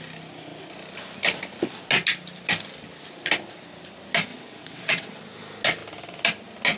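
Two Beyblade Burst spinning tops, Archer Hercules one of them, clashing in a plastic stadium: sharp plastic clacks about every half second, crowding into a rapid flurry of hits near the end as the battle ends in a burst finish.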